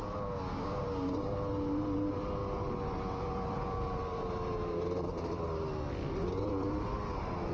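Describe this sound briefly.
Honda ATC250R's two-stroke single-cylinder engine racing, its pitch climbing and falling over and over as the throttle is opened through the gears and backed off.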